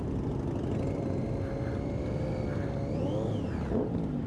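Motorcycle engines running in slow stop-start traffic over a steady low rumble. An engine note holds steady, then rises and falls in a quick rev about three seconds in.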